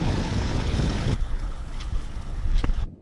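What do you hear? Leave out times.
Wind rushing over the microphone of a bike-mounted camera while riding, with rumbling road noise.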